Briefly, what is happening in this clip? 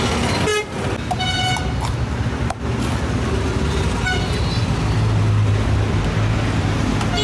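Street traffic with engines running and vehicle horns tooting several times in short blasts. There are a few sharp knocks scattered through.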